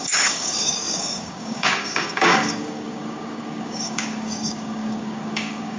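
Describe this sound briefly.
Stoneware dishes clinking and knocking against each other and the table as they are handled.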